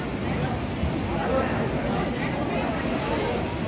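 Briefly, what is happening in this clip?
Sea waves surging and breaking against the rocks at a sea cave's mouth: a steady rushing wash, with indistinct voices of people talking underneath.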